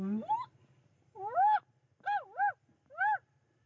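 Fox pup calling: a whine that rises steeply in pitch, then five short high yelps that each rise and fall, the last four close together.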